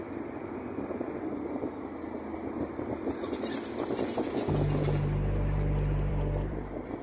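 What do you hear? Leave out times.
A moving road vehicle heard from inside: steady engine and road noise.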